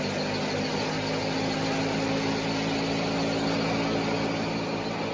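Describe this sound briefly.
Small motor running steadily, a constant hum with a faint whine over it.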